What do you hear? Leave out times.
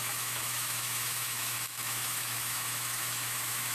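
Sliced carrots sizzling in oil in a stainless steel frying pan.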